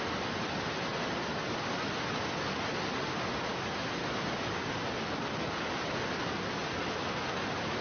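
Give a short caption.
Steady, even rush of a waterfall.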